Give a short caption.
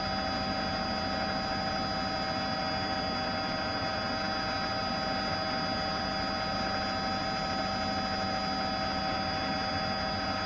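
Steady drone of a turbine news helicopter heard from on board, a constant engine hum with several fixed whining tones over a noise bed.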